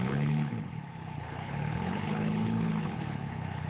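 Rock crawler buggy's engine revving up and back down in bursts as it claws up a boulder: two swells, one at the start and one from about two to three seconds in, with another beginning near the end.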